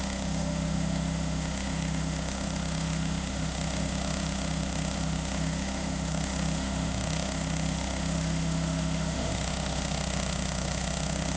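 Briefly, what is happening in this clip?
Small petrol engine of a tracked radio-controlled mower running steadily.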